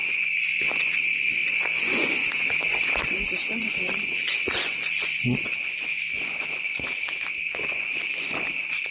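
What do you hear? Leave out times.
Steady chorus of night insects, with two high, even drones. Footsteps crunch through leaf litter and brush.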